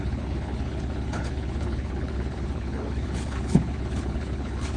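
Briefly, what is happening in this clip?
Delivery truck's engine idling steadily, with a few sharp knocks over it.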